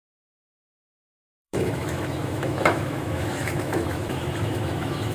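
Complete silence for nearly two seconds, then a wooden spatula stirring thick, soupy khichuri in a pan, with a few soft clicks and one sharper knock against the pan near the end, over a steady low hum.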